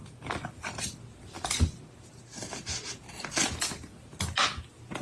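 Trading cards being handled and sorted by hand: a series of short, papery swipes and flicks as cards slide against each other, the sharpest about four and a half seconds in.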